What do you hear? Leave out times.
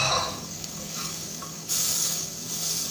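A metal spoon scrapes and clinks against a stainless steel pot as minced garlic fries in a little oil.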